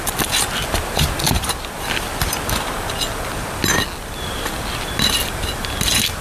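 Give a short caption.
Hand tools scraping and clicking against asphalt shingles as damaged shingles are cut free and worked loose.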